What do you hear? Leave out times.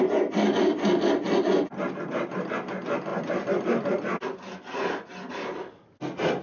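Steel hand file rasping along a walnut gun stock in quick, repeated strokes. The filing pauses briefly a few times.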